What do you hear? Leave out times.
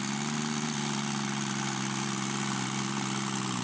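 Sonalika DI 50 RX Sikander tractor's diesel engine running under load while it drives a rotavator through a wet paddy field for puddling.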